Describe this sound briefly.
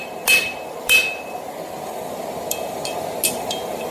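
Hand hammer striking a round steel bar on an anvil in quick clusters of blows with short pauses between, each strike leaving a brief metallic ring: forging the curled end of an S-hook.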